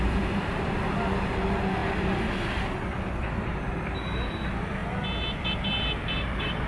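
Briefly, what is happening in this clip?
Oxy-fuel cutting torch hissing as it cuts through steel angle iron.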